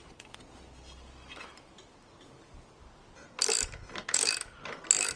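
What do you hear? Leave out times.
Hand ratchet wrench tightening the bolts that hold an outboard motor's lower unit to its midsection. A few light clicks and knocks come first.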